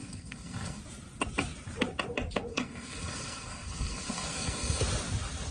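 A quick run of about eight sharp taps or clicks, starting about one and a half seconds in, followed by faint rustling.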